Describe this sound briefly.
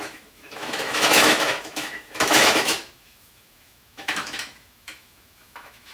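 Plastic marble run pieces clattering and knocking together as hands rummage through a plastic storage bin.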